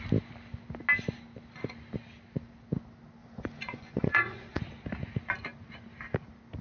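Irregular light clicks and clinks, a few with a short metallic ring, the loudest a little over halfway through, over a faint steady hum.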